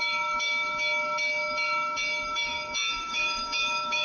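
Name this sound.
locomotive bell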